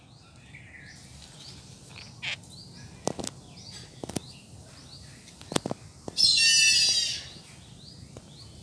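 Birds chirping in short, high, falling notes that repeat all through, with one loud warbling call lasting about a second after the middle, and a few sharp clicks.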